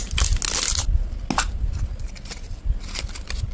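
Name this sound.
foil wrapper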